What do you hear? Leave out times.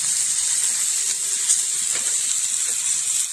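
Okra sizzling in oil on a flat griddle pan, a steady high hiss.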